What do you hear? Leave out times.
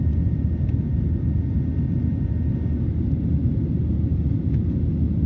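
Steady, loud cabin rumble of a Boeing 737 airliner's jet engines and airflow, heard from a window seat while the plane climbs after takeoff.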